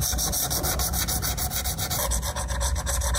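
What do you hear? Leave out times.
Quick, even back-and-forth rubbing strokes of a small file or abrasive stick across a small brass part held in a bench vise.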